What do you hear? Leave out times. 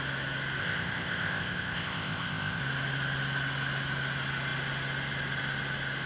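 Cabin noise of a Robinson R44 helicopter in cruise flight, heard from inside the cockpit: a steady engine and rotor drone with a strong low hum.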